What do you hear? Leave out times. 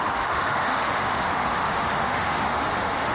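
Boeing 717's twin rear-mounted Rolls-Royce BR715 turbofans at takeoff thrust: a steady jet roar through the takeoff roll and climb-out.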